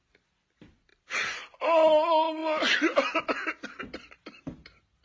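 A man crying hard. A sharp breath comes about a second in, then a long wavering wail, then broken, gasping sobs.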